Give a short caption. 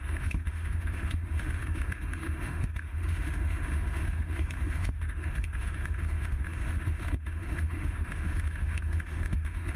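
Steady, loud low rumble of wind and ride vibration picked up by a GoPro camera mounted on the seat post of a moving bicycle, with traffic noise from the bridge roadway mixed in.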